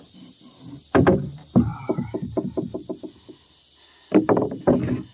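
Hammer blows on a wooden roof truss as a gusset is fastened: one heavy blow about half a second in, a quick run of lighter taps that fade away, then another cluster of blows near the end.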